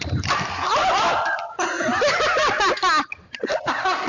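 Loud voices calling out and laughing, with a burst of rapid laughter about three seconds in.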